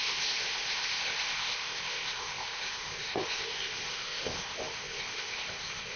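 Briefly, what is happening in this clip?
Bacon-wrapped chicken sizzling inside a closed rotating waffle maker, a steady hiss that slowly fades, as meat juices cook off on the hot plates.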